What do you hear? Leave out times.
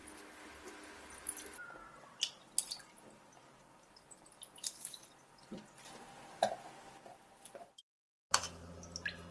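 Red pepper water dripping and trickling through a cotton straining cloth into a stainless steel bowl, with a few light knocks and clinks. The cloth bundle is squeezed by hand to press out the coloured liquid for nabak kimchi brine.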